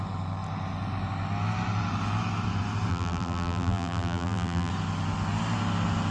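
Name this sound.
paramotor engine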